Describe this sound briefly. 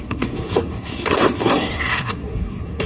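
Canadian silver dollars clinking against each other and tapping on a wooden tabletop as they are picked up and sorted into piles: a handful of separate light clicks.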